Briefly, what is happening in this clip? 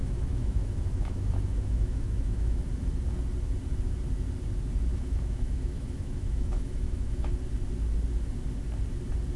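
A steady low rumble throughout, with scattered faint clicks from a Rubik's cube being turned by hand.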